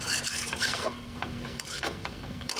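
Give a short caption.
Flat metal spatula scraping and knocking against a metal kadai, stirring frying greens and vegetables, with the food sizzling in the pan. The knocks come irregularly throughout.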